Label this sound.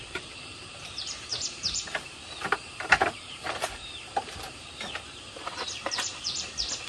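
bird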